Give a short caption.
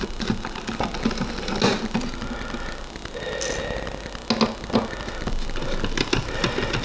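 Scattered small clicks and ticks of a precision screwdriver backing small screws out of the hotspot's case base, with the screws handled and set down on a wooden tabletop.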